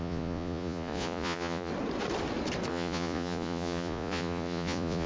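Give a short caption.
Footsteps crunching through fresh snow on the forest floor, irregular steps in two spells.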